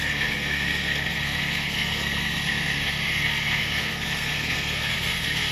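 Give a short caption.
Rail weld grinder's cup wheel grinding down a thermite weld on the rail head. A steady, high grinding hiss runs over an even low engine hum.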